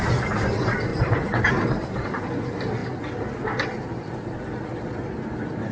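1948 electric mine locomotive (mule) running along its track: a steady low hum, with a couple of sharp metallic clanks about one and a half and three and a half seconds in.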